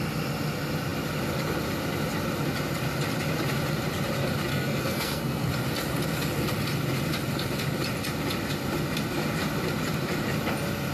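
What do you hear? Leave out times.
Hitachi amphibious excavator's diesel engine running steadily under working load as the machine digs, with a few short clanks.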